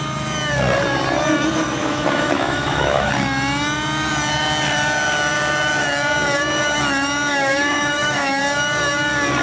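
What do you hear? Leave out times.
Align T-Rex 600 Nitro RC helicopter in flight: its nitro glow engine and rotors give a loud whine whose pitch keeps rising and falling with the manoeuvres.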